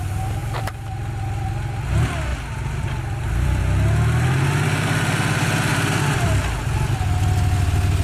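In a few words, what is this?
car engine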